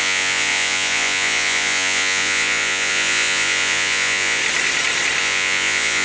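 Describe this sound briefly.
Band sawmill running steadily as its blade saws lengthwise through a large mahogany log, a loud, constant machine drone with a high steady whine over it.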